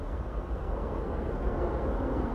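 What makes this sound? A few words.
jet airliner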